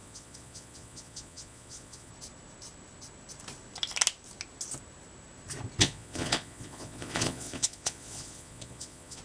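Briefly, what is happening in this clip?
Alcohol-based art markers being handled on a desk: a string of small clicks and taps.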